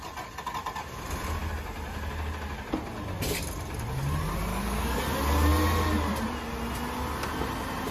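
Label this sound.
truck engine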